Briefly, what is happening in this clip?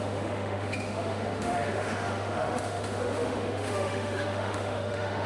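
Badminton rackets striking a shuttlecock during rallies, sharp clicks at irregular intervals, over a chatter of voices and a steady low hum in a large hall.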